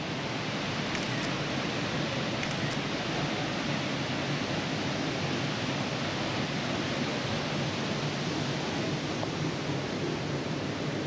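Rushing water of a rocky jungle stream and waterfall, a steady even hiss. Two brief high-pitched sounds come about one and a half and two and a half seconds in.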